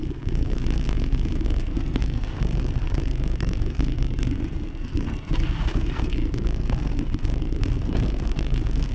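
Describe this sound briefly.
Mountain bike riding along a dirt trail: tyres crunching and scraping over the dirt with scattered clicks and rattles from the bike, under a heavy low rush of wind on the microphone.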